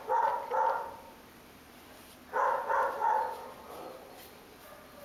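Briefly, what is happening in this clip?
A dog barking in short runs: two barks, a pause, three barks.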